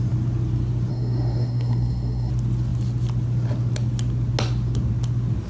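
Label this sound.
hum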